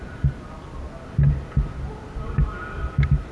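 Footsteps and gear knocks of an airsoft player moving through a building: about eight dull thumps at an uneven pace, each with a light click.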